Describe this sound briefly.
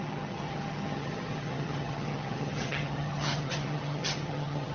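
Steady low mechanical hum inside the motorhome.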